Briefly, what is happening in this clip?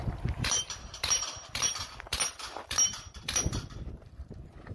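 Gunshots fired in strings during a multi-gun stage.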